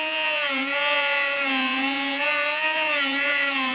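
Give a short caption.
Dremel rotary tool's cut-off wheel grinding into a steel disc padlock, throwing sparks: a steady, high motor whine that wavers up and down as the wheel bites into the metal.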